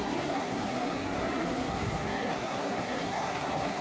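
Ocean surf breaking and washing up a shallow sandy beach as a steady rushing noise.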